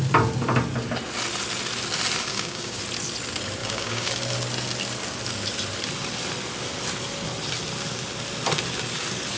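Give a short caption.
Veal sweetbreads sizzling on a hot charcoal grill grate, basted with sprayed beef tallow, a steady hiss of fat frying, with a few light clicks of metal tongs as they are turned.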